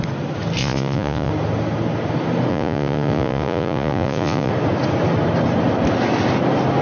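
Shuttle van's engine and road noise heard from inside the cabin, a steady hum that grows slowly louder, with a few light clicks and rattles.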